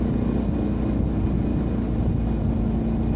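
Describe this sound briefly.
Outboard motor of a motorboat running steadily, heard from on board, its hum shifting in pitch a couple of times.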